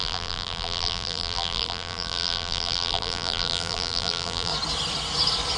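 Birds chirping over the low rumble of a red regional electric train approaching in the distance, the rumble growing slightly louder.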